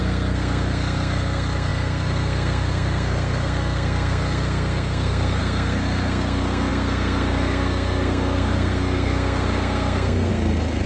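Small engine of an IGNIX 16 portable fire-extinguishing and decontamination unit running steadily, then slowing down about 10 seconds in.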